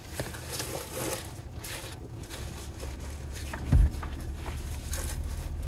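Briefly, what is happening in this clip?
Low steady rumble of a car cabin with the car running.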